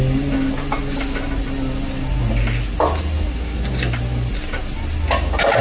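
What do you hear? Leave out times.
Wet mouth sounds of someone sucking and biting on a citrus wedge, with a few short sharp smacks.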